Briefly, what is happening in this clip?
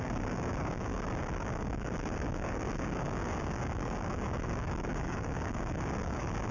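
Steady, loud wind rush on the microphone of a camera clamped to the outside of a moving car, mixed with road and tyre noise.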